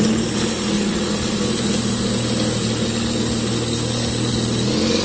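A small motor running steadily with a constant hum, as from a power tool in use.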